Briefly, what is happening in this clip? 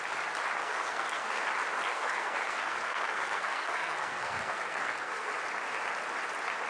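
Lecture-hall audience applauding steadily, a dense crackle of many hands clapping that begins just after the lecturer's closing thanks and keeps going.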